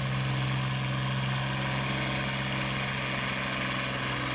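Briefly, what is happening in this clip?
Oliver farm tractor's engine running steadily.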